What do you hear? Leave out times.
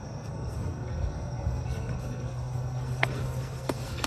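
Insects chirping steadily in a thin, high, even pulse.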